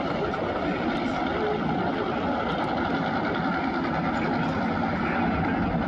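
Top Fuel Funny Car's supercharged nitromethane V8 running hard during a burnout, a loud, steady rumble.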